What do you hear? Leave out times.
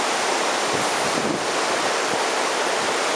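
Steady rushing of the Ogwen waterfall and river cascading over rocks, with some wind buffeting the microphone.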